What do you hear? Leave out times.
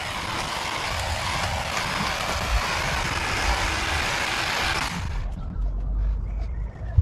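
Husqvarna battery-powered pole cutting tool running as it cuts tree branches overhead.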